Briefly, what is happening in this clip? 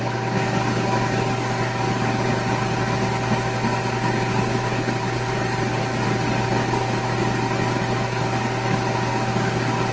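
A steady machine hum with a few held tones over a soft hiss, unchanging throughout.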